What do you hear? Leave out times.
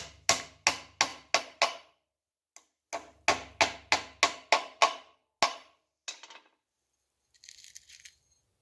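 Small ball-peen hammer driving nails into a wooden birdhouse.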